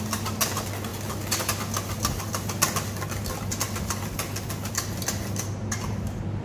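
Wire whisk beating thickened sabayon in a stainless steel bowl: rapid clicking and scraping of the wires against the metal, thinning out near the end.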